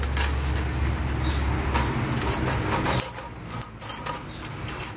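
Wire live-trap cages rattling and clinking as they are handled and their doors worked, a run of short, sharp metallic clicks.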